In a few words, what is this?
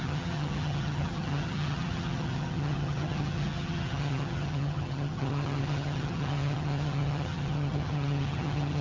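boat engine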